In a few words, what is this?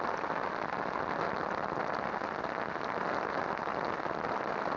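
rain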